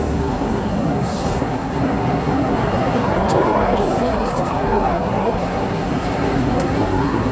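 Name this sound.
traffic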